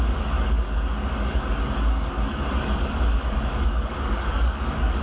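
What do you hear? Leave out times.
Jet engine and airflow noise heard inside an F-15E Strike Eagle cockpit in flight.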